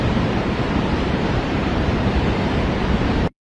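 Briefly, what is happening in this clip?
Muddy floodwater and mudflow rushing down a street in a steady, loud torrent.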